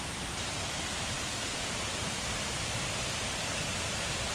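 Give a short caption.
Steady rushing of a waterfall, an even roar of water with no breaks.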